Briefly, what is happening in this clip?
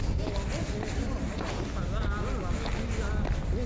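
Footsteps of a person walking on gritty ground, with irregular scuffs and clicks over a low rumble of handling noise from the hand-held phone.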